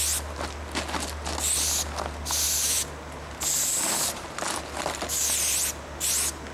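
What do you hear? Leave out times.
Aerosol spray paint can with a fat cap spraying thick yellow paint in quick hissing strokes, one after another with short breaks, as the letters of a tag are written.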